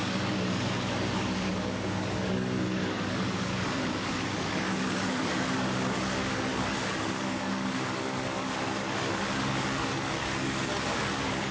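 Light aircraft's piston engine and propeller running steadily at power, a loud continuous drone with a rushing hiss of airflow over it.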